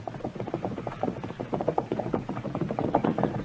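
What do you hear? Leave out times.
Horses' hoofbeats approaching at a fast gait, a rapid patter of hoof strikes growing steadily louder as the riders draw near.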